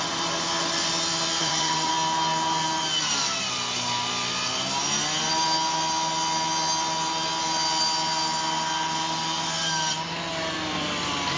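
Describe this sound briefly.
Gas-powered two-stroke rescue saw running at high revs.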